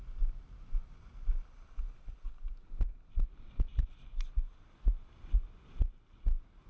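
Wind buffeting the microphone in irregular deep thumps. From about two and a half seconds in, a string of sharp snaps as a kitesurfing kite's canopy is lifted and flaps in the wind.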